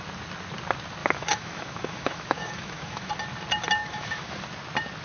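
A steel pan being handled over a small gas camping stove: scattered light clicks and metal clinks, with a brief ringing tone from about two and a half to four seconds in. Steady rain patter in the background.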